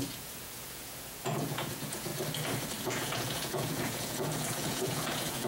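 Hand-crank vertical sausage stuffer being turned, its gearing clicking and rattling irregularly as it pushes bratwurst meat through the stuffing tube into the casing. It starts about a second in.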